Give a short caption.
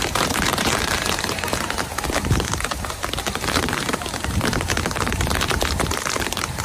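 Rain pattering close to the microphone in dense, irregular drops, over a low rumble of wind on the microphone.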